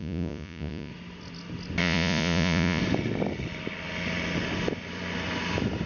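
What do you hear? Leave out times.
Case IH Magnum tractor's diesel engine running as it drives past pulling a loaded trailer, with tyre noise on gravel.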